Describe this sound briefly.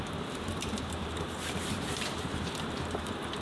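Wood log fire burning, crackling with scattered sharp pops and snaps over a steady low rumble.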